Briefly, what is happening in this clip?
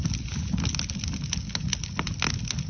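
Wood campfire crackling, with frequent sharp, irregular pops from the burning logs over a low steady rumble of the flames.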